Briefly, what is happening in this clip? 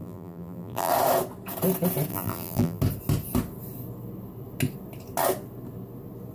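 Upside-down plastic squeeze bottle of red sauce being squeezed: a few short sputtering squirts as sauce and air spurt from the nozzle.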